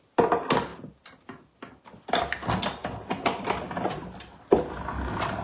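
Hand-cranked die-cutting machine in use: a few clicks and knocks as the cutting plates and die are handled, then a run of rattly clicking and a steadier grinding from about four and a half seconds in as the sandwich is cranked through the rollers.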